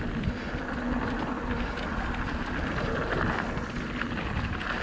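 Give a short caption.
Merida eOne-Sixty electric mountain bike descending a dirt and gravel singletrack at speed: steady wind rush over the camera microphone and tyres rolling over loose dirt.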